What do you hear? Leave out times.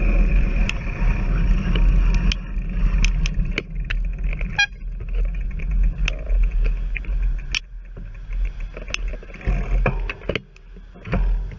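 Road traffic at a signalled intersection, with cars and trucks idling and passing, heard through a bicycle handlebar camera's microphone with a steady low rumble.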